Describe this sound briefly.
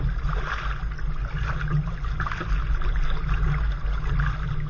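Water splashing and lapping close to the microphone as a kayak and a mute swan move through choppy water, with irregular louder splashes over a steady low rumble.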